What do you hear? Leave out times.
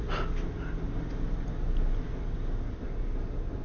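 Steady low hum and rumble of machinery in a ship's engine room.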